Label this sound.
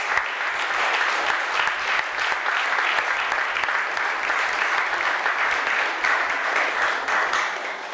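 audience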